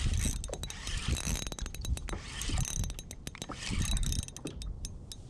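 Fishing reel ratcheting in rapid runs of sharp clicks from about half a second in, over a low rumble.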